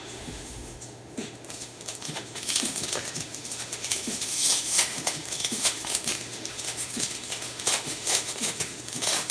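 Foil wrapper of a 2023 Bowman Platinum baseball card pack being torn open and crinkled by hand. The dense crackling starts about two and a half seconds in and goes on as the wrapper is peeled off the cards.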